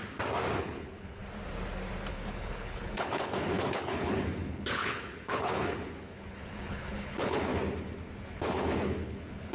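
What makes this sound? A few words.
gunshots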